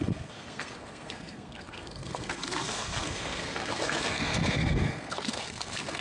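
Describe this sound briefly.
Wind gusting on an action-camera microphone, with irregular water splashes below, including a hooked fish splashing at the surface.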